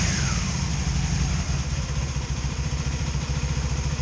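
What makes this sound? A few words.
motorcycle engine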